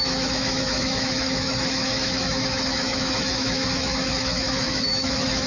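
Steady electrical mains hum over a background hiss. Two brief, faint high beeps come just after the start and again about five seconds in.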